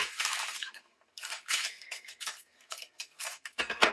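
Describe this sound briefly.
Crinkling of small plastic bags of diamond painting drills, with clicks of clear plastic storage pots and a snip of scissors cutting a bag off the strip. The sound comes as an irregular run of short crackles and clicks.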